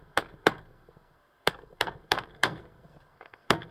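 A hammer tapping the new CV boot's flange down onto a greased CV joint: about nine sharp strikes in three quick runs of three, four and two.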